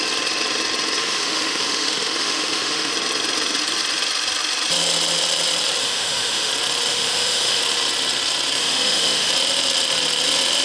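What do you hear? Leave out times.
Electric motors and snowblower auger of a 3D-printed radio-controlled tracked snow machine whining as it drives through snow and blows it out of the chute.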